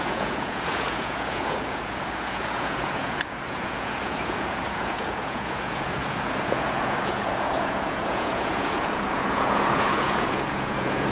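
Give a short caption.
Wind buffeting the microphone over lake water splashing and lapping.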